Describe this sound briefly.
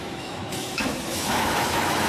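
Foundry floor with a steady machine hum and scattered clanks and knocks of metal molding boxes being handled and joined together.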